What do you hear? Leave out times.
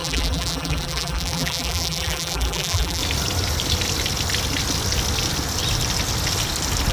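Fountain water pouring and trickling steadily from a water-table fountain.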